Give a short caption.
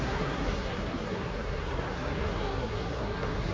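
Busy city street traffic.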